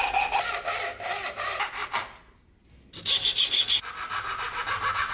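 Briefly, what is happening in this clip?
Hand-sawing a small walnut block held in a vise.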